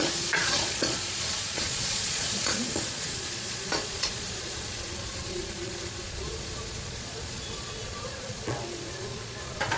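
Chopped tomatoes, green chillies and spices sizzling as they sauté in oil in a kadai, the sizzle slowly dying down. A steel ladle scrapes and clicks against the pan several times in the first half while stirring, and again briefly near the end.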